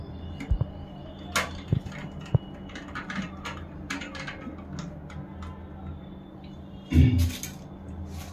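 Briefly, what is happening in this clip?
Scattered light clicks and taps of plastic parts being handled at a Hindware concealed cistern's flush-plate frame and push rods, over a steady low hum.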